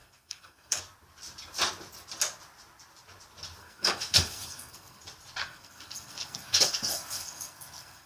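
Cardigan Welsh Corgi's paws scrabbling and knocking at a wooden door and its metal lever handle, a handful of sharp clatters spread over several seconds; the latch clicks and the door swings open near the end.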